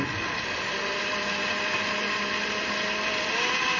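Countertop blender with a glass jug running at high speed, puréeing watermelon chunks into juice. Its steady motor whine drops slightly in pitch about three and a half seconds in.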